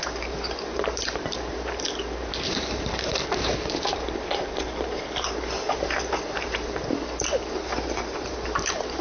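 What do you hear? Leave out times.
Close-miked chewing of a flaky Jamaican meat patty doused in hot sauce, with many small crisp crackles and wet mouth clicks throughout.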